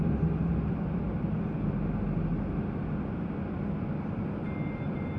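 Model train with its camera car running slowly along the layout's track: a steady motor hum with wheel-on-rail rumble. Near the end a high, thin beep comes in, sounding on and off.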